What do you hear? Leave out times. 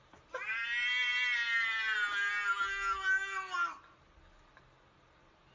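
Domestic cat meowing: a short call rising in pitch.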